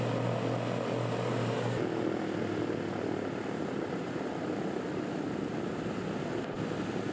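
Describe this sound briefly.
Radial piston engines of a WWII bomber running on the ground, a steady propeller drone.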